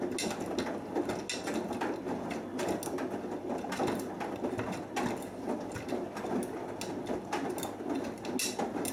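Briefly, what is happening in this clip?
Beko WMB81445L washing machine's drum tumbling a load of wet clothes during the main wash, with a steady churning and many small clicks and knocks.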